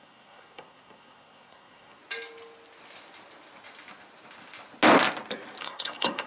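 A glue-pull mini dent lifter is squeezed on a hot-glued pulling tab on a car's hail-dented steel panel. About four and a half seconds in, the tab lets go with one sharp, loud snap, followed by a few light metallic clicks from the tool.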